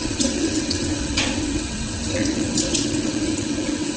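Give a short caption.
Water running from a tap into a bathroom sink while a face is rinsed with water, with a few sharp splashes along the way.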